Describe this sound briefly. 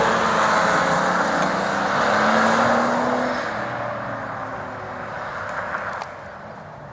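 Nissan R32 Skyline driven hard through an autocross course: the engine revs climb and drop again and again as it accelerates and brakes between turns, with a loud rush of tyres sliding on the tarmac that swells and fades.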